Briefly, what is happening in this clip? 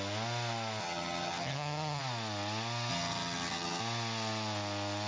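Two-stroke chainsaw at full throttle cutting through a hickory log, its pitch sagging and recovering again and again as the chain, not very sharp, labours in the hard, muddy wood.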